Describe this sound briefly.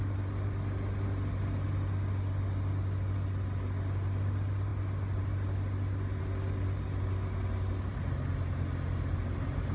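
ICP Savannah VG's engine and propeller droning steadily at approach power, heard inside the cockpit with a wide rush of wind and airflow.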